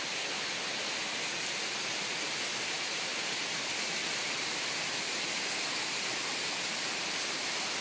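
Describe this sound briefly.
Small waterfall pouring over a dry-stone wall onto rocks.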